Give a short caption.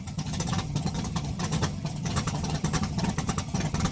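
Grudge-race G-body drag car's engine idling steadily, a loud, even running sound with no big revs, with spectators' voices around it.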